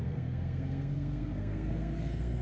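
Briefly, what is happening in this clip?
A bus's engine and drivetrain running under way, heard from inside among the seats, with steady road rumble.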